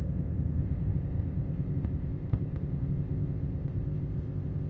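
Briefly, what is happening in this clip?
Airbus A320-family airliner's jet engines at takeoff power, heard from inside the cabin over the wing: a loud, steady low rumble through the takeoff and climb-out.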